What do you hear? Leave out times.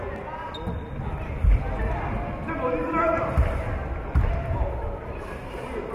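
Basketballs bouncing on a hardwood court in a large arena: about half a dozen irregular thuds, with faint voices talking in the hall.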